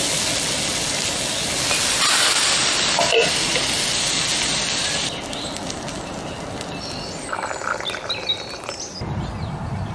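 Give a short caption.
Campfire cooking sounds.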